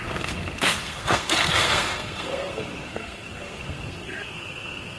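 A sharp smack about a second in, then a shorter knock and a brief clatter lasting under a second, over a steady high-pitched insect drone.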